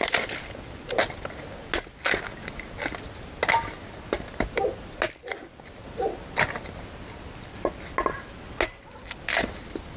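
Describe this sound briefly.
Small camping hatchet splitting sticks of kindling on a wooden chopping block.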